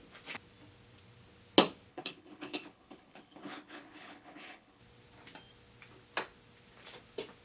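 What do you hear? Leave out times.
Scattered light metallic clicks, taps and clinks of hand tools and steel parts being handled on a homemade metal lathe.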